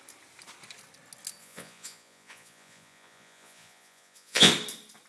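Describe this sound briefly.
Keys jingling and clicking against a door lock as a front door is unlocked and opened.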